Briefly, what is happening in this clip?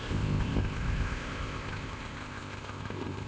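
Combine harvester's diesel engine idling steadily, swelling louder briefly a few times.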